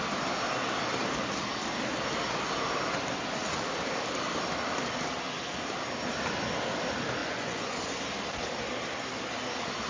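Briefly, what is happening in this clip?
Dyson vacuum cleaner running steadily, sucking up dirt on a hard floor with its brush bar switched off.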